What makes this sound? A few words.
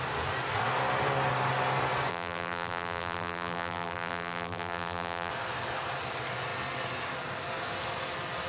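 drone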